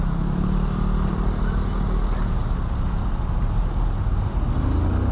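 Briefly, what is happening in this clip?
Road traffic: engines of cars and vans running close by over a steady rush of road noise.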